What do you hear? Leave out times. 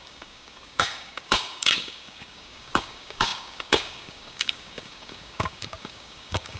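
Hatchet splitting small sticks into kindling on a chopping log.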